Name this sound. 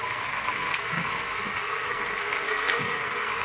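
film camera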